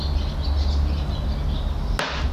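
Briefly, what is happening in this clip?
A steady low rumble.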